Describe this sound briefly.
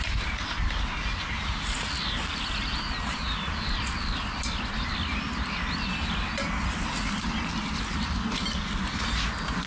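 Metal camping cookware being handled and packed away: scattered clinks and knocks of steel mugs and a flask.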